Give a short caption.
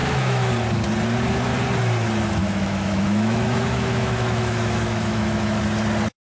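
Off-road 4x4's engine running under load as it crawls through mud, the revs rising and falling again and again.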